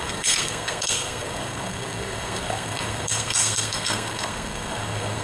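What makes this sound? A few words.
wrench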